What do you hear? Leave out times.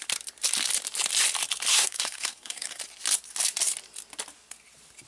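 Foil wrapper of a trading card pack being torn open and crinkled by hand.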